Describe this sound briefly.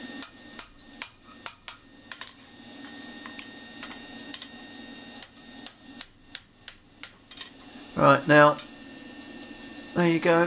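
Hand hammer on a steel horseshoe at the anvil.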